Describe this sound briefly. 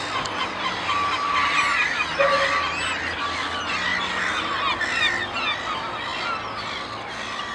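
A flock of large gulls calling all at once, a dense overlapping clamour that never breaks.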